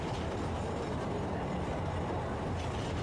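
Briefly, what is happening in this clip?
A vintage wooden Peter Witt-style tram running along the track, heard from inside the driver's cab: a loud, steady rumble of the wheels on the rails and the running gear.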